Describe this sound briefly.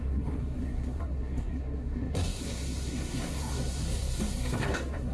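Transbus double-decker's diesel engine idling with a steady hum while stopped.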